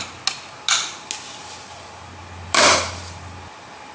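Sharp mechanical clicks from a hand-worked industrial counter mechanism: a few light clicks in the first second and a half, then one louder clack with a short ringing tail just under three seconds in, as the counter is advanced and its flap is closed.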